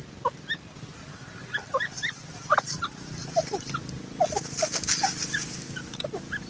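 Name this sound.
francolin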